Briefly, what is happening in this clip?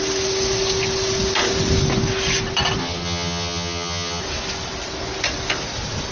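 Food sizzling on a flat-top griddle: a steady frying hiss with a few sharp clicks and knocks scattered through.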